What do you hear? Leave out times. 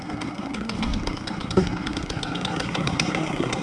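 Chainsaw cutting into a coconut palm trunk. The engine's pitch wavers up and down as it works under load in the cut.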